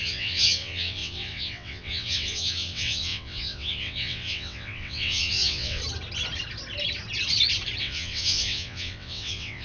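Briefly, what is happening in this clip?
Many small birds chirping and twittering in a dense, continuous chorus, over a low steady rumble.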